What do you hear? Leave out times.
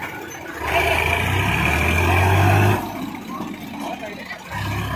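Tractor diesel engines revving in repeated surges as they strain to tow a tractor stuck in mud, with men's voices over them.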